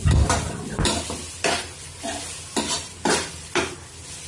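Slotted metal spatula stirring prawns in thick masala in a nonstick kadai, an irregular run of scrapes and knocks against the pan over a faint sizzle from the frying.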